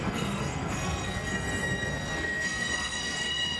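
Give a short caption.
Loaded autorack freight cars rolling past with a steady rumble, their wheels squealing in high, steady tones that fade in and out.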